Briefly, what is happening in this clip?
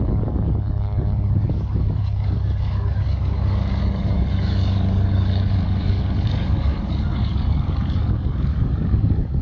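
Single-engine propeller aerobatic plane flying a display, its engine and propeller drone rising and falling in pitch as it manoeuvres, over a steady low rumble.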